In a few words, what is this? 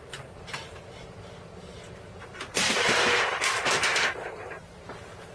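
box level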